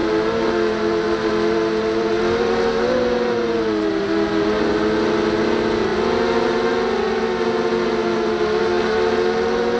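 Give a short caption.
The six brushless motors and propellers of a DIY 250 mm Y6 multirotor humming steadily in flight, heard up close from the craft. Their pitch shifts together with the throttle.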